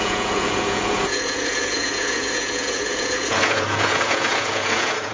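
Metal lathe running under cut, a twist drill boring into spinning steel, with a steady motor whine. The sound changes abruptly about one and a half and three and a half seconds in and stops suddenly at the end.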